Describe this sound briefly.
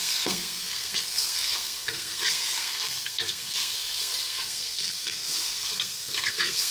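Chicken, onions and red chilli paste sizzling in an iron kadai.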